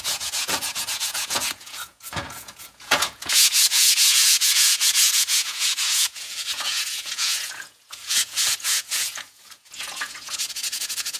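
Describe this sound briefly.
Green abrasive scouring pad scrubbing metal air hammer parts in a tray of soapy water: quick back-and-forth rubbing strokes.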